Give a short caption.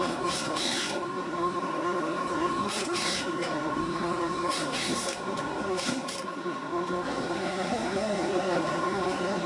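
Cordless drill running in about five short bursts, its motor whine spinning up and falling away each time, as screws are set into the wooden runner of a plywood sled.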